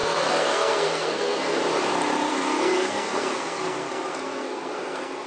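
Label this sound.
vehicle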